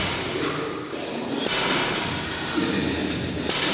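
Loaded barbell with bumper plates knocking on the floor twice, about two seconds apart, during touch-and-go power snatches: each knock is short and sharp, over a steady hiss.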